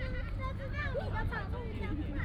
石雕公園, Banqiao Dist., New Taipei City - Children Playground
in the park, Children Playground, Bird calls
New Taipei City, Taiwan, 20 August 2015